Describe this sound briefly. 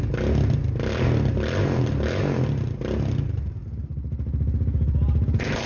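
Honda TRX700XX's 686 cc single-cylinder four-stroke engine through a Sparks Racing stainless full exhaust with its original, unbaffled tip.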